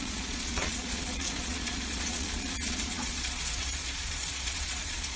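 Beef chuck roast searing in a hot pan with a steady sizzle and a few faint ticks, browning on its second side.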